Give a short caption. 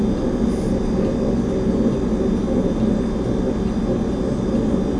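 Steady low hum of background room noise, with a few faint clicks scattered through it.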